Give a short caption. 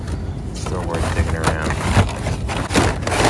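Cardboard-and-plastic blister packs of die-cast toy cars being shuffled through by hand: many irregular clacks, knocks and scrapes of packaging. Under them run a steady low hum and background voices.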